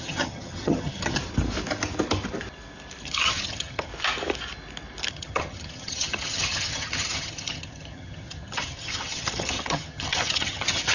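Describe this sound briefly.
Packaging handled during a monitor unboxing: plastic wrap and paper crinkling and rustling, with scattered clicks and knocks of parts set down.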